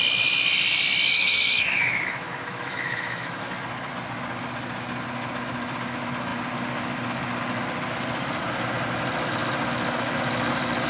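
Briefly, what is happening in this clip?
Milling machine cutting a rotary-engine rotor housing: a steady machining whine from the spindle and cutter.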